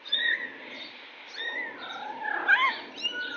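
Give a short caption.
Young kittens mewing over and over.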